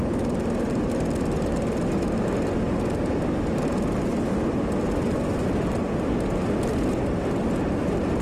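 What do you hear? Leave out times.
Steady engine and tyre noise of a moving car, heard from inside the cabin.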